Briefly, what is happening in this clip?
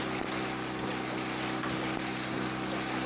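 Outboard motor of a coaching launch running steadily, with a constant rush of water and wind noise.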